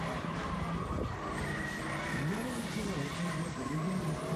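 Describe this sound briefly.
Nissan Skyline R33 with a swapped-in Ford diesel V8, drifting: the engine revs up and down over and over, with tyres skidding and squealing throughout.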